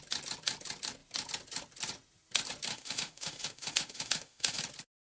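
Typewriter keystrokes clacking in quick runs, with a brief pause about halfway, stopping abruptly about four and a half seconds in.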